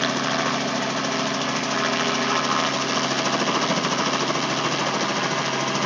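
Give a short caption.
Robinson R44 helicopter hovering low overhead: steady rotor chop over the drone of its piston engine, holding an even pitch and level.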